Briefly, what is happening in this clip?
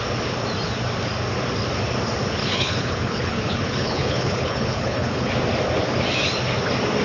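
Outdoor ambience.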